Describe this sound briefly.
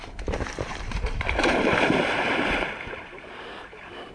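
A dog plunging into a river.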